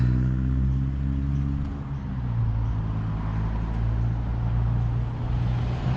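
A four-wheel drive's engine idling close by while the vehicle waits at a junction, a steady low hum whose tone shifts slightly about one and a half seconds in.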